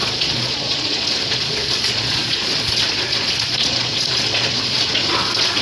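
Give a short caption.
Semolina halwa mixture boiling in a metal kadai.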